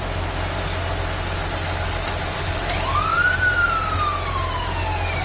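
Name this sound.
fire truck siren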